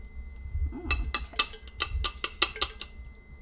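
Metal mesh strainer tapped against the rim of a stainless steel pot as starch slurry drains through it: a quick run of about ten sharp metallic taps, about five a second, starting a second in and lasting about two seconds.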